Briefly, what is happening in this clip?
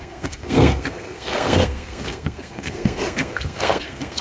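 Hands kneading a large mound of soft dough in an aluminium basin: irregular soft, wet squishing presses as the fists push into the dough.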